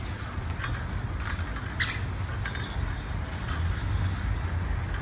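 Scattered light clicks and clinks of kitchen utensils and plastic toys hanging from a PVC playpen frame, knocked about by playing golden retriever puppies, over a low steady rumble.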